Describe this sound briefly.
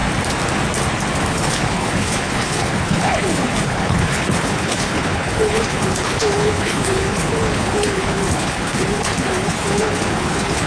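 Steady rain falling on a wet tiled rooftop, with the sharp ticks of single drops.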